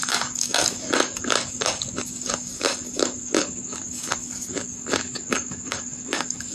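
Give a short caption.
Hard, half-roasted grey clay crunching as it is bitten and chewed: irregular sharp cracks.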